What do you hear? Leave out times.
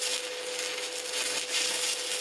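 Stick (MMA) welding arc crackling steadily as a weld bead is run with a 2 mm electrode on a Kaiser NBC-250L inverter welder set to about 83 amps.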